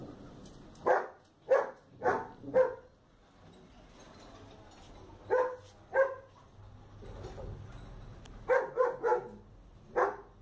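A dog barking: about ten short barks in three bouts, with pauses between them.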